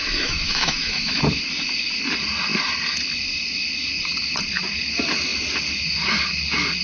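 Steady high-pitched chorus of night insects, with faint chewing and handling noises and one sharp click about four and a half seconds in.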